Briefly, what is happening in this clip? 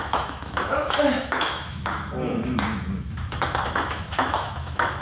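Table tennis rally: the plastic ball clicks off the bats and the table in a quick, even rhythm. One of the bats is faced with short-pips rubber.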